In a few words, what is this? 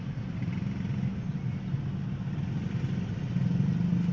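traffic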